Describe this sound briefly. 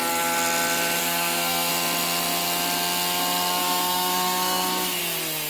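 Maruyama BIGM KC26 26cc two-stroke brush cutter engine idling.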